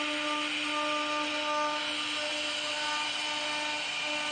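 Two water-cooled spindles of a CNC router carving 3D relief into wood: a steady high-pitched whine over a constant hiss of cutting.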